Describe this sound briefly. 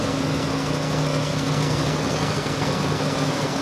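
Old tractor engines running steadily at low speed as a line of vintage tractors drives slowly past, with one engine close by holding an even, unchanging pitch.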